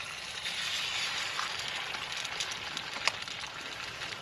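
An egg cracked into hot oil in a small camp skillet, sizzling and crackling. A sharp click comes as the egg is cracked, then the sizzle builds within about a second, is loudest for the next couple of seconds and carries on a little lower.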